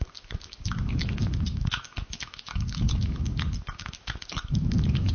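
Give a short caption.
Fast-cut ASMR trigger sounds close to the microphone.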